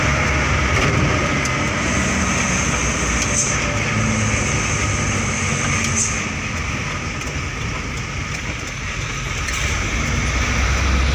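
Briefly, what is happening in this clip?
Mitsubishi Canter light truck's diesel engine running under way, heard from inside the cab as a steady low drone.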